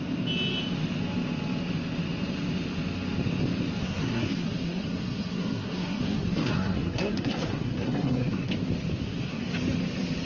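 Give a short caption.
JCB 3DX backhoe loader's diesel engine running steadily while the backhoe arm works.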